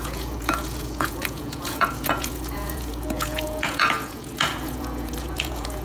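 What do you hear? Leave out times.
Metal spoon stirring lumpy pancake batter in a glass mixing bowl, with irregular sharp clinks where the spoon strikes the glass.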